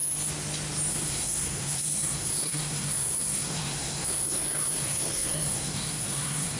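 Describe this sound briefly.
Scrambled audio of an encrypted analogue pay-TV broadcast: garbled, chirping high-pitched sounds in irregular bursts over a steady low hum.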